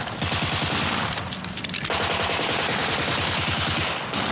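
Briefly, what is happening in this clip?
Automatic rifle fire in long bursts: a rapid rattle of shots, broken by a few short pauses.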